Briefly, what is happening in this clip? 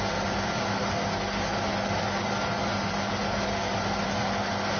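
Steady mechanical hum with a constant low drone that does not change.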